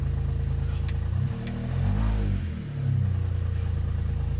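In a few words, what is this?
car engine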